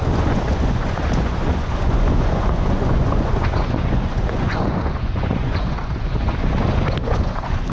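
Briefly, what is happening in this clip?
Wind buffeting the microphone of a camera mounted on a moving car, over the steady low rumble of tyres on a gravel road, with a few sharp ticks.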